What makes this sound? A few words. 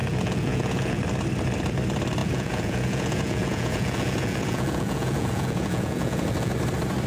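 motorcycle engine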